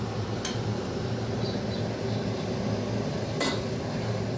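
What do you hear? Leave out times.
Kitchen dishes and utensils clinking: a few sharp clinks against a steady low hiss.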